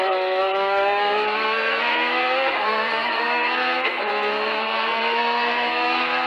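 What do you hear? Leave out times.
Renault RE40 Formula One car's 1.5-litre turbocharged V6 at full throttle, heard from the onboard camera.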